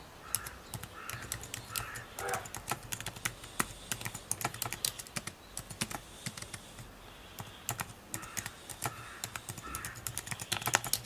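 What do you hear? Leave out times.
Rapid, irregular flurries of sharp clicks.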